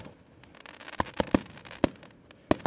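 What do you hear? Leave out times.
A 2-inch, 100-shot fireworks cake firing continuously.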